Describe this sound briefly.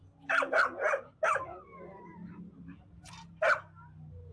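Pit bull-type dogs barking aggressively at each other in short bursts of two or three loud barks.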